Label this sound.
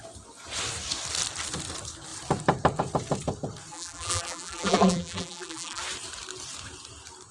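knocking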